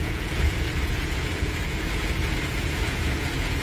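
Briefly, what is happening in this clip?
Heavy truck driving on a wet highway in heavy rain, heard from inside the cab: a steady low engine rumble under an even hiss of rain and tyres on the wet road.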